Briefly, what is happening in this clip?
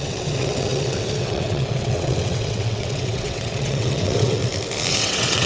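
Saito three-cylinder radial four-stroke engine of a large scale RC Deperdussin monoplane in flight, running with an even rhythm.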